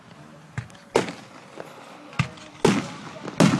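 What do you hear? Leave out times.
Aerial firework shells bursting: about nine sharp bangs in loose clusters, each trailing off briefly.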